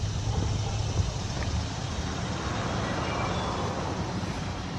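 A car going by on a paved road, its tyre and engine noise swelling and fading around the middle, with a few faint bird chirps.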